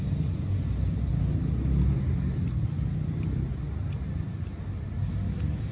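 Outdoor street ambience: a steady low rumble of traffic.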